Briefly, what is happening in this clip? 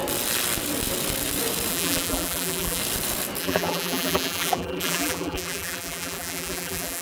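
Stick welding (shielded metal arc) running a vertical bead on steel plate.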